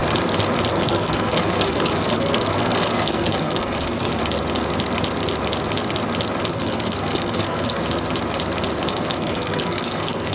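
Film projector running: a steady hiss with rapid, dense clicking from the mechanism.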